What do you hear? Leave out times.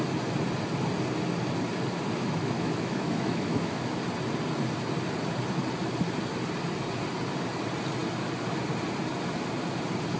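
Steady road and engine noise of a car driving at freeway speed, heard from inside the cabin.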